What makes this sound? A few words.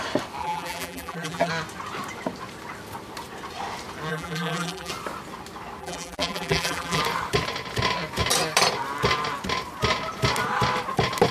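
poultry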